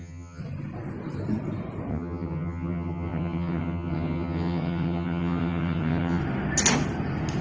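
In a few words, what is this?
vehicle engine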